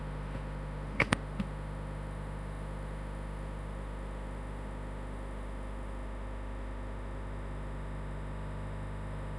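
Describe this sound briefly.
Steady electrical mains hum with many overtones on an open microphone or sound-system line.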